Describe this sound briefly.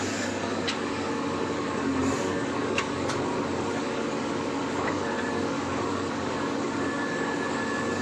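JCB backhoe loader's diesel engine running steadily under load while the backhoe digs, with scattered knocks and scrapes of the bucket working soil and rubble.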